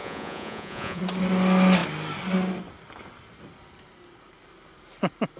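Holden Adventra LX6's 3.6-litre V6 revving hard and held at a steady pitch for about two seconds as the wagon climbs a rutted dirt hump with a wheel in the air. The engine sound cuts away about two and a half seconds in, and four short, sharp sounds come near the end.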